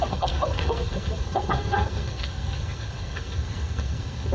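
Buff Orpington hens clucking softly: a run of short clucks in the first two seconds, then fewer, and more again near the end.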